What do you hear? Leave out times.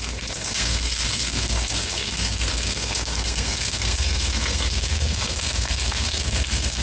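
Cooked, cooled white rice frying in hot olive oil in a large pan.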